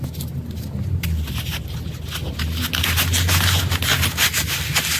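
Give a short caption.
White wool roving rustling and crackling as fingers wind it tightly around a small core, the fibres rubbing against the skin.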